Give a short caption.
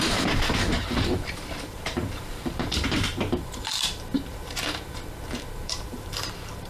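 Raw broccoli being bitten and chewed: crisp crunching of the dense stalk and florets, with a few louder snapping bites. The hardness of the raw stalk makes for long, effortful chewing.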